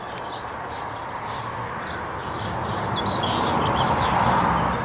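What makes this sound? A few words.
goldfinch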